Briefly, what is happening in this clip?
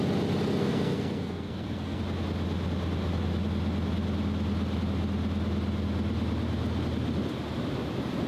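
Floatplane engine and propeller running with a steady drone.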